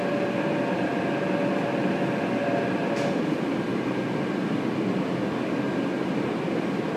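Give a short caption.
Taipei Metro Tamsui–Xinyi Line train heard from inside the car as it runs along a station platform and pulls in. There is a steady rolling rumble with motor whines.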